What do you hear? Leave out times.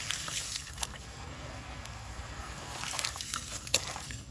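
Hands sloshing and splashing in a tub of muddy water as wet sand-cement chunks and a cylinder are dipped, squeezed and crumbled, gritty sand trickling and spattering back into the water in many small crackles.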